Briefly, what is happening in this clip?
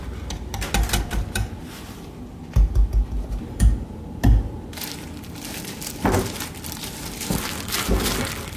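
Wire whisk beating and scraping in a ceramic mixing bowl in quick strokes, with the crinkle of a plastic glove working crumbly dough.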